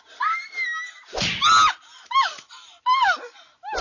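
A woman crying out and screaming in pain after a slap to the face: a string of short wailing cries, the loudest about one and a half seconds in.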